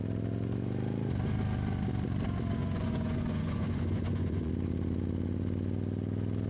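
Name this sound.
motorcycle engine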